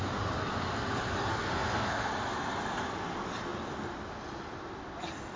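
Wire shopping cart rolling over pavement with a person sitting in it, its wheels and basket rattling as a steady noisy clatter that is loudest about one and a half seconds in and slowly fades.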